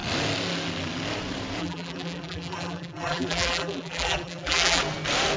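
Monster truck engine running at full throttle as the truck accelerates, then about five loud, sharp throttle surges in quick succession as it launches over the crushed cars.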